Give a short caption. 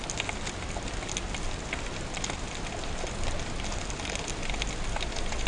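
Underwater ambience over a rocky seabed: a steady crackle of many small clicks.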